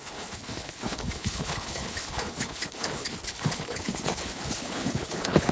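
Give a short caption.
Hoofbeats of horses walking over dry grass and dirt, an uneven run of dull thuds.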